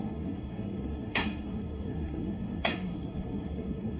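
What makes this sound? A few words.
metronome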